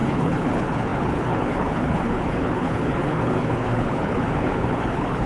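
Steady background noise with a low hum underneath, even throughout, with no distinct events standing out.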